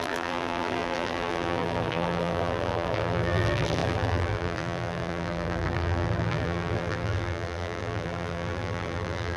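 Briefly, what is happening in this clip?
Jeep Wrangler JK engine running at low revs, rising and falling as it crawls over rocks and a log.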